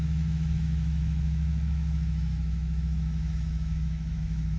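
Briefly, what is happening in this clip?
Diesel engines of John Deere 8000-series tractors running steadily while pushing and packing corn silage, a low, even engine drone.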